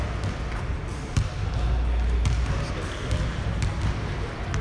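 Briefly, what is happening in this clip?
Basketballs bouncing on a hardwood court: a few separate sharp thuds.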